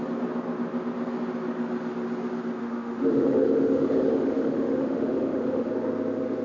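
Gongs ringing with a sustained, layered hum. About two and a half seconds in, a large gong is struck with a mallet, and a stronger set of deep tones swells in and rings on.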